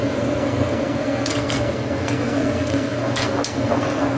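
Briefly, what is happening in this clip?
Metal tongs clicking and clinking on a wire grill grate over charcoal as eel fillets are laid on and turned.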